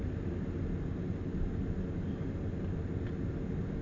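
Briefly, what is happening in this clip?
Steady low hum of an idling fire engine's motor, unchanging throughout.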